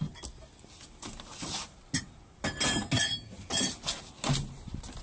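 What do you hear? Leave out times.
Tools and gear being moved and stowed in the back of a van.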